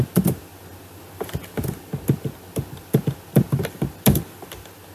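Typing on a computer keyboard: irregular keystroke clicks, with one louder click about four seconds in.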